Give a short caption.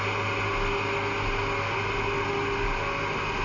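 Fire truck engine running, a steady mechanical drone.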